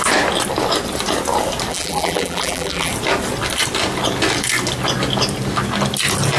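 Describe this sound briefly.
Close-up eating sounds: wet chewing and lip smacking on tilapia stewed in coconut milk, eaten by hand, with many short sharp mouth clicks throughout.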